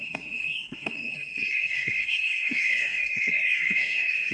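Whistling fireworks: several high-pitched whistles shrieking at once, wavering and drifting slightly lower in pitch, growing louder about a second in, over scattered sharp bangs.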